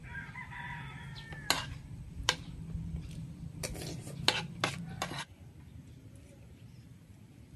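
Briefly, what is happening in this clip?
A metal spoon clinking and tapping against the dishes while eating, a handful of sharp clinks.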